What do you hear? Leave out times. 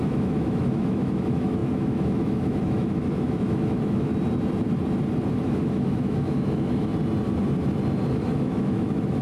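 Steady in-cabin noise of a Boeing 767-300 airliner in flight: a low, even rumble of engines and rushing air.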